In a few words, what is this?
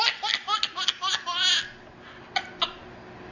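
baby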